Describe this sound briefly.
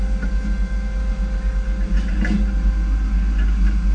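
Fishing boat's engine running steadily while under way, a constant deep rumble with a steady hum.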